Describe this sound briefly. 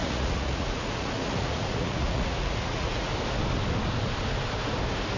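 Rainy-season waterfall in full flow, white water pouring down rock cascades in a loud, steady rush.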